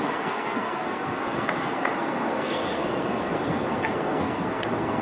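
Steady outdoor city noise: street traffic below mixed with the distant running of an elevated subway train on its steel structure, with a few faint high ticks.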